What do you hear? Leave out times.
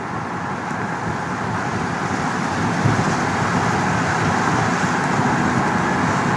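Electric car driving on a road: a steady hiss of tyres and wind with no engine note, growing slightly louder.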